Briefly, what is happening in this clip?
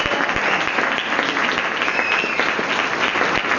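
Audience applauding steadily after a jazz quartet performance, with a few brief high whistles from the crowd.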